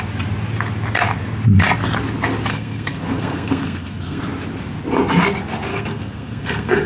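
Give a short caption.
Metal putty knife scraping and tapping on a gypsum cornice as joint compound is spread and smoothed into the corner joint: irregular short scrapes and clicks.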